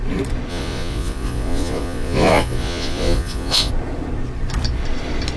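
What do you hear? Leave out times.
Gates of a Yora 3018 plastic drag chain being pushed shut over cables, snapping closed: a handful of sharp clicks scattered among soft plastic handling noise.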